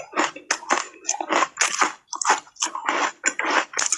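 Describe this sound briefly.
Ice coated in matcha powder being bitten and chewed close to a clip-on microphone.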